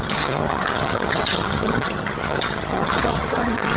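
A bird cooing in a few low, short coos, over sharp taps of footsteps and trekking poles on a paved lane.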